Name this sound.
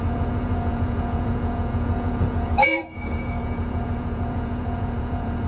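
diesel railcar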